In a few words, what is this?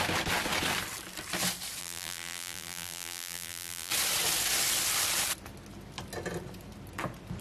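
mandoline slicer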